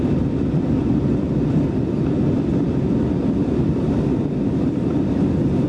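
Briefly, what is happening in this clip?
Steady in-flight cabin noise of an Airbus A320-200: an even, low rush of engines and airflow heard through the cabin, with faint steady tones above it.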